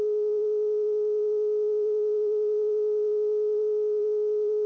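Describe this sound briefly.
Television broadcast test tone sent with colour bars while the station is off the air: one loud, steady, unbroken pitch with faint higher overtones.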